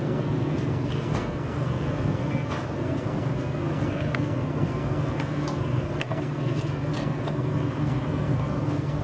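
Steady low mechanical hum, like a running engine or motor, with scattered light clicks and taps over it.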